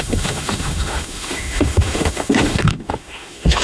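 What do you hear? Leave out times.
Scattered knocks and thumps of gear being handled in a bass boat while a fish is landed with a net.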